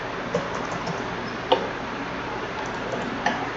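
Three sharp clicks, spaced about a second or more apart, with a few fainter ticks between them, from a computer mouse and keyboard in use, over faint steady hiss.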